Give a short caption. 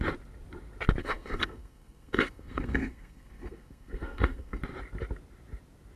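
Footsteps crunching and scraping over rubble and debris on a floor, in an uneven series of steps.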